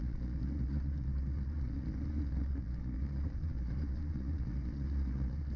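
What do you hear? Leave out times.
Honda CB500X's 471 cc parallel-twin engine running steadily at a highway cruise of about 100 km/h, under a heavy, unbroken wind rush over the microphone.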